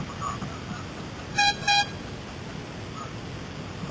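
Two short horn toots in quick succession about one and a half seconds in, each a quarter second or so long and fairly high-pitched, over a low steady rumble.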